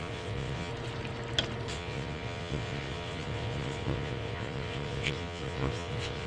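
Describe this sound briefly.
Oyster and tomato sauce simmering and bubbling in a stainless steel pan while a wooden spatula slowly stirs it, giving a few light taps against the pan. A steady low hum runs underneath.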